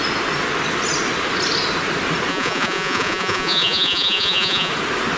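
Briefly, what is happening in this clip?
River water rushing steadily, with forest birds singing over it: many short high chirps throughout and a few quick trilled phrases.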